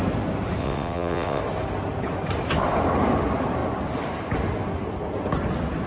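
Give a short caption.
Bowling alley noise: a steady rolling rumble broken by several sharp knocks and crashes of balls and pins.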